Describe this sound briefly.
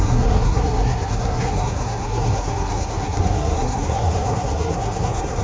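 Single-shaft automatic slicer machine running, its shaft spinning a log of double-sided tissue tape while a blade cuts it into rolls: a steady mechanical hum with a held whine over a low rumble, and a few brief clicks.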